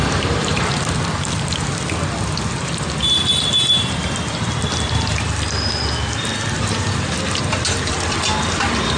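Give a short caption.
Batter-coated raw banana slices sizzling and bubbling as they deep-fry in a large iron kadai of hot oil, over a steady low rumble. A few brief sharp sounds cut through.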